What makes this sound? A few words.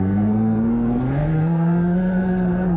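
dirt bike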